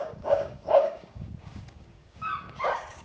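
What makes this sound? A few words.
dog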